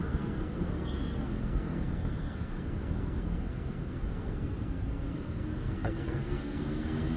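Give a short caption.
City street ambience: a steady rumble of road traffic, with people's voices talking nearby at times.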